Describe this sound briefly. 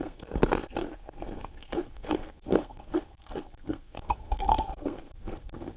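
Close-miked ASMR eating sounds: mouthfuls of a thick white sauce taken from a spoon, a dense run of small wet clicks and smacks.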